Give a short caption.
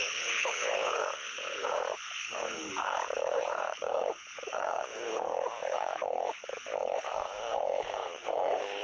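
Dense chorus of frogs, among them narrow-mouthed frogs (อึ่ง), croaking all at once in many overlapping calls. A steady higher buzzing band runs above the croaks.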